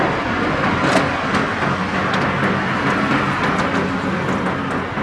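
Steady hum of a car idling, heard from inside its cabin, with a few faint ticks.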